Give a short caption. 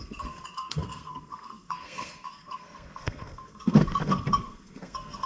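Sheep bleating.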